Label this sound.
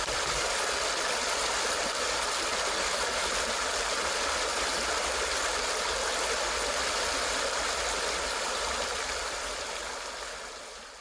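stream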